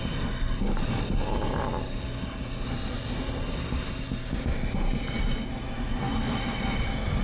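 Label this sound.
brush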